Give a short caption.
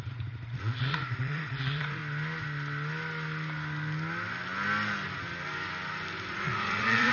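Snowmobile engine under way.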